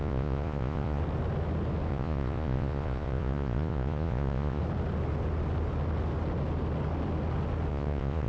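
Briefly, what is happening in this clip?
Engine and propeller of a high-wing single-engine light aircraft droning steadily in flight: a constant low hum under a steady rushing hiss.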